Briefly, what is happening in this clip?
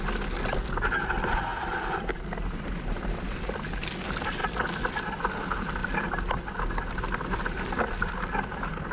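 Mountain bike ridden along a muddy singletrack: a steady rush of tyres through sticky mud and wind on the microphone, with the bike rattling over the ground and a couple of sharp knocks from bumps.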